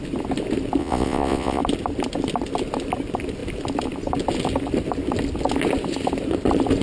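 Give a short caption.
Mountain bike descending a rocky dirt singletrack: tyres rolling and crunching over stones and gravel, with a steady run of small clicks and rattles from the bike over the bumps.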